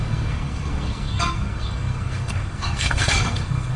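A few light metallic clinks and taps, about one and a half seconds in and again around three seconds, as a steel brake-pad caliper bracket and tools are handled against a car's brake rotor and hub. A steady low hum runs underneath.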